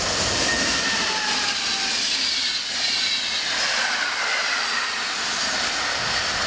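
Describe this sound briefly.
Electric locomotive-hauled passenger train approaching and passing at speed: a rush of wheels on rail that builds steadily.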